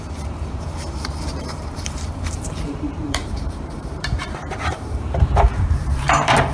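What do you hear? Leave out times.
Rubbing and faint crinkling of PTFE (Teflon) thread-seal tape being stretched and wound onto the threads of a new water-heater anode rod.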